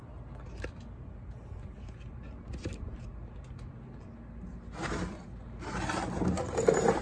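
A cut-off saw being handled and turned around on a wooden workbench: a few light clicks, then scraping and knocking from about four and a half seconds in, loudest near the end.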